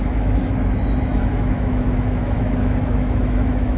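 Steady road traffic noise with a constant low engine hum and a deep rumble.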